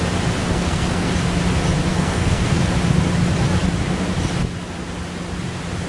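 Steady background hiss with a low hum under it; the upper hiss drops away abruptly about three-quarters of the way through.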